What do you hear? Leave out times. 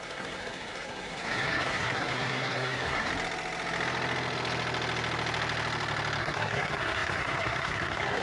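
Kubota diesel tractor engine running while the tractor drives.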